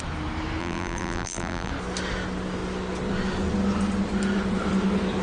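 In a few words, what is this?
engine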